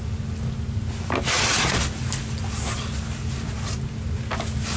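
Fabric rustling as a cloth drawstring dust bag is handled and its drawstring is pulled open. There are a few short rustles, the loudest about one and a half seconds in, over a steady low hum.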